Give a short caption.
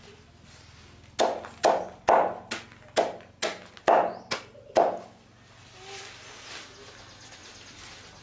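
A large machete-like knife chopping a pile of leafy greens on a plastic sack laid on the ground. There are two chops.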